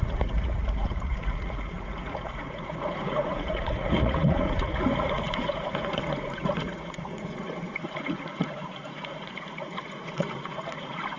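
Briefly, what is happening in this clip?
Underwater water noise picked up by a submerged GoPro in its waterproof housing: a steady, muffled swishing and gurgling.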